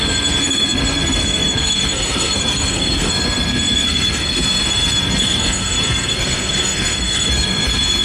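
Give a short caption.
Freight train wagons rolling past: a steady rumble with a high, even ringing tone held over it.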